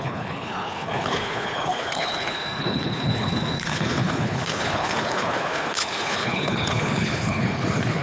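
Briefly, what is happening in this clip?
Ice hockey arena sound during play: crowd noise swelling and fading in waves, with sharp clicks of sticks and puck on the ice and boards.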